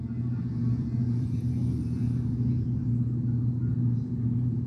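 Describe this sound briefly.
A steady low motor hum, unchanging in pitch and level.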